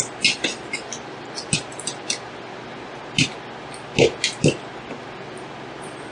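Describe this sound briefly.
Irregular small clicks and light knocks of a graphics card's shroud and parts being handled and worked loose, with a few duller thumps as pieces are set down or pried.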